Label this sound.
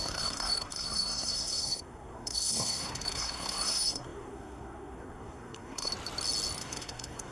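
cricket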